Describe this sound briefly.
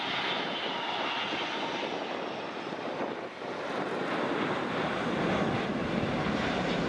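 Airbus A380-800's four turbofan engines on landing approach.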